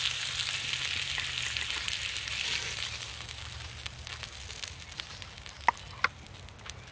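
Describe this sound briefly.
Meat sizzling on a hot flat stone slab over a wood fire.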